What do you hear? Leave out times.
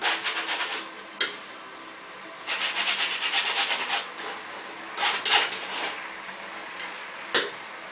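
Irregular clicks, taps and rubbing scrapes of painting tools being handled.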